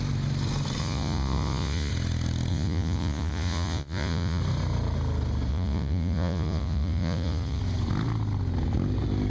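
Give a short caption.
Several motorcycle engines accelerating past one after another, their revs rising and falling through the gears, with engine notes overlapping.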